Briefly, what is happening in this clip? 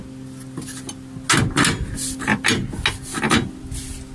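Steel seat slider rails being handled and set onto a seat swivel base plate: a string of sharp metallic clunks and knocks, about six in all, over a faint steady hum.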